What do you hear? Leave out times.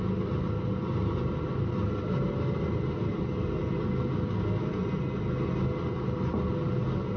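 A steady low mechanical hum with a light hiss, as of a kitchen appliance running, broken by a few light clicks and taps.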